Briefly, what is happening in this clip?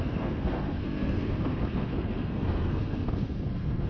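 Wind buffeting the microphone of a camera on a moving trail bike, over the bike's engine running as it rides.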